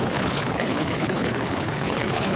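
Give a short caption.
Massed fireworks barrage, many shells and fountains firing at once so that the bursts merge into a steady rumble, with a few sharper cracks standing out.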